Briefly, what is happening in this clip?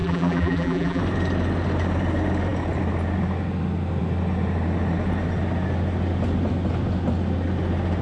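Diesel engine of a Takeuchi compact earthmoving machine running steadily at working speed, with a faint high whine that comes and goes.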